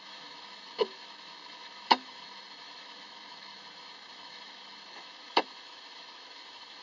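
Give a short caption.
Five sharp, isolated clicks at irregular intervals.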